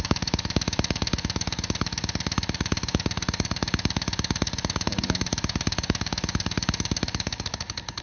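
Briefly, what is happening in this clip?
Scratch-built model horizontal steam engine running fast.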